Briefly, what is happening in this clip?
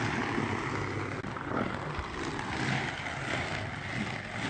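Inline skate wheels rolling over concrete paving stones: a continuous rattling rumble with rapid clicks as the wheels cross the joints between the stones.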